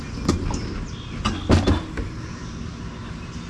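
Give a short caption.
A few knocks and clunks from a sun oven and a metal loaf pan being handled.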